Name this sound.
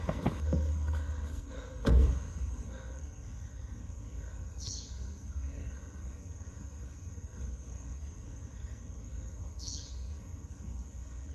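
car door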